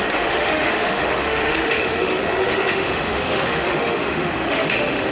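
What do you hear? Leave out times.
Pullman Standard R46 subway train pulling out of the station and running away along the track, wheels clattering over the rail joints.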